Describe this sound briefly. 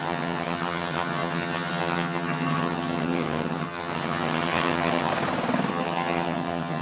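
AH-64 Apache helicopter flying low past, its twin turboshaft engines and main rotor giving a steady, fast rotor chop with a few steady low tones underneath.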